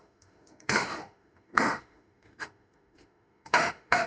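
Metal spatula scraping and clanking against a metal kadhai while stirring a curry, in separate strokes about once a second.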